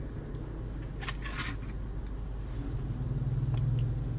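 Steady low hum in a parked pickup truck's cabin, with brief rustling and clicks from a phone and its USB cable being handled about a second in.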